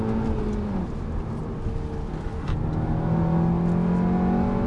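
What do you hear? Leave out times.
Seat Leon Cupra's turbocharged 2.0-litre four-cylinder engine heard from inside the cabin, revving hard up through the gears, its pitch climbing and dropping again and again.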